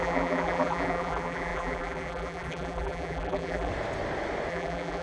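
Steady wind rush over the camera microphone, with tyre and road rumble from an electric bicycle pedalled along a paved path with its motor assist switched off.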